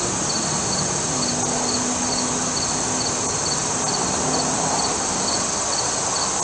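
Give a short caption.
Chorus of insects.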